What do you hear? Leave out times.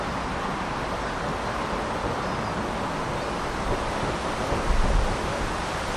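Steady, even rush of outdoor ambient noise.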